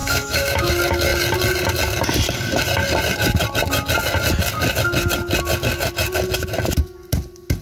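Pestle pounding garlic cloves and roasted coriander seeds in a deep mortar: a steady run of dull thuds, about three a second. The strikes stand out clearly over the last two seconds.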